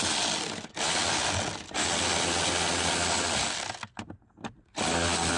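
Cordless power driver with a socket extension, spinning a 7 mm screw on a dashboard trim panel, run in several bursts of one to two seconds that stop and start again.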